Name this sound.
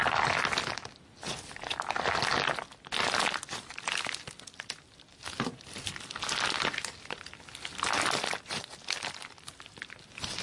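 slime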